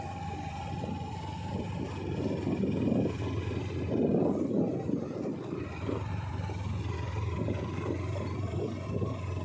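Motorcycle engine running steadily at low speed while riding over a rough, rocky dirt track, with uneven knocks and rattles from the bumps.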